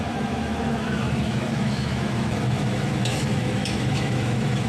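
Three or four light metal clinks, a ladle knocking against a metal cooking pot, about three to four seconds in. Under them runs a steady low background hum.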